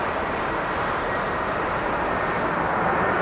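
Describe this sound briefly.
Boeing 747-400 airliner's four jet engines on final approach, a steady roar growing louder as the aircraft draws near.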